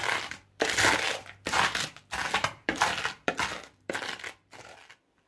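Dried eggshells being crushed in a bowl with the bottom of a drinking glass: a run of crunching strokes, about two a second, stopping about five seconds in.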